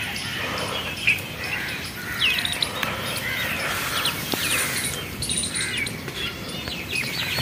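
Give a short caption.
Small birds chirping faintly.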